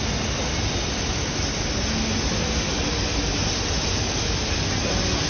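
Steady rushing of a waterfall in the gorge: an even, unbroken wash of water noise.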